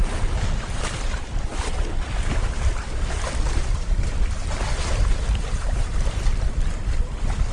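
Wind buffeting the microphone with a heavy low rumble, over choppy water washing along the hull of a moving sailboat.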